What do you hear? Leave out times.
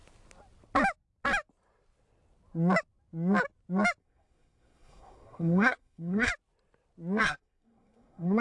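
A short-reed goose call blown in a long series of Canada goose honks and clucks. Each note breaks from a low tone up into a sharp high honk, coming singly or in quick pairs, about two dozen in all with short pauses between them.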